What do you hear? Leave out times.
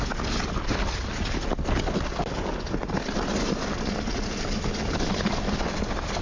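Mountain bike rolling downhill over dry fallen leaves and loose stones: continuous tyre crunch and rattle of the bike, with many small knocks and rumbling on the microphone.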